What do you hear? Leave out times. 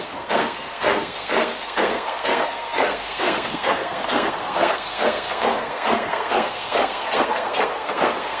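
Steam locomotive No. 171, a GNR(I) S class 4-4-0, starting away with its train.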